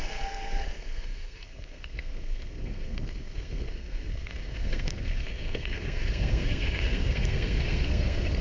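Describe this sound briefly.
A downhill mountain bike rolling fast over gravel: a steady rumble of tyres and wind, with occasional sharp clicks and knocks from the bike.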